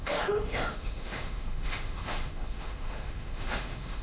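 A person coughing once, sharply, about a quarter-second in, followed by several fainter short sounds over a steady low room hum.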